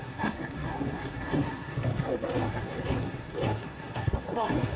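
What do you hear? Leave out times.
Children's voices chattering and calling out as they play in the water, over a low rumble of wind on the microphone.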